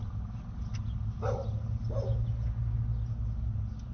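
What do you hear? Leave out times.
Steady low rumble, with scattered light clicks and taps from hands handling parts in the engine bay.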